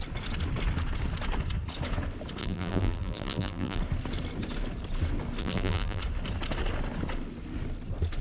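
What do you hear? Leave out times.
Mountain bike descending a dirt forest trail at speed: wind buffeting a head-mounted microphone over the rumble of tyres on dirt, with frequent sharp rattles and knocks from the bike over bumps.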